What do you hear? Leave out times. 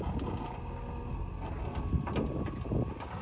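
JCB 3DX Xtra backhoe loader's diesel engine running under load as the backhoe arm digs. The steel bucket clanks and scrapes against stones and soil several times.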